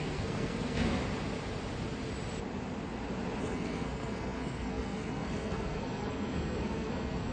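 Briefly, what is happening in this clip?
Steady city background noise, a low traffic-like rumble.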